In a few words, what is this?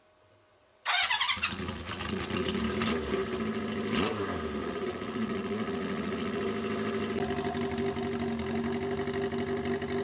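motorcycle engine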